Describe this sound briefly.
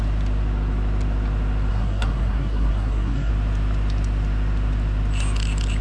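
Scattered metal-on-metal clinks and short rattles from wrenches and fittings being worked on a Detroit Diesel 4-71 cylinder head, a few coming in quick pairs, over a loud, steady low hum.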